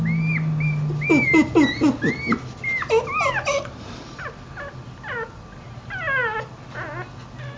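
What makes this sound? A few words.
puppy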